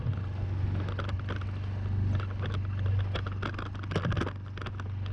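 Outboard motor running steadily at trolling speed, a low even hum. Over it come irregular clicks and knocks from the camera being handled and repositioned.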